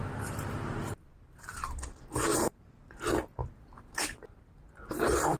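Close-up eating sounds: a woman biting and chewing skewered fried cilor (tapioca-and-egg snack) with sauce, heard as separate short bites and chews, the sharpest about four seconds in. The first second holds a steady low tone.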